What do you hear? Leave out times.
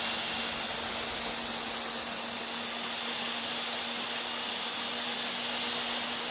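Electric hand mixer with wire whisk beaters running steadily as it beats flour into an egg-and-sugar batter.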